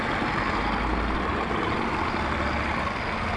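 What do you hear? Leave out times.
Model garden railway trains running along the track: a steady, low rumble of wheels on rails and motor hum.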